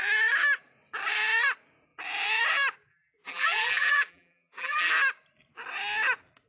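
An animal crying out loudly again and again, about one cry a second, the pitch of each cry bending down at its end.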